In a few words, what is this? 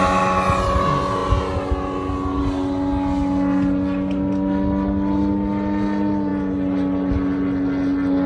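RC airplane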